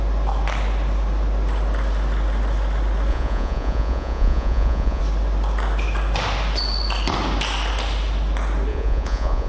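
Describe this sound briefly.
Table tennis ball clicking off paddles and table in rallies.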